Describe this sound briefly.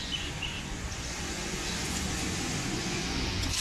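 Small birds chirping in short quick series over a steady low rumble.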